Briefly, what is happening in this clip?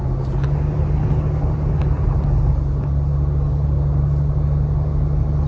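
Car driving at highway speed, heard from inside the cabin: a steady low rumble of engine and tyre noise.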